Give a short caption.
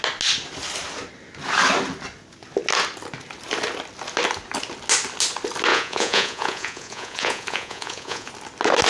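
Thin clear plastic plant pot crinkling and crackling irregularly as it is squeezed and worked to free an orchid's roots and bark potting mix.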